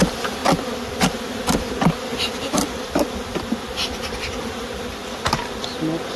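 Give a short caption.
Swarm of honeybees buzzing steadily around opened hives. Several sharp knocks from hive equipment being handled cut through it.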